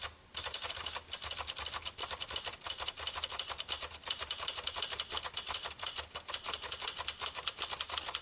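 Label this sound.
typewriter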